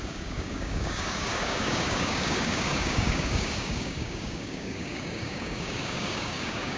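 Small surf washing onto a sandy beach, with wind buffeting the microphone in gusts.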